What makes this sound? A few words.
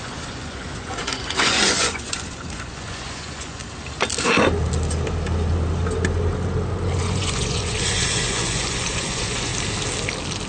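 frying pan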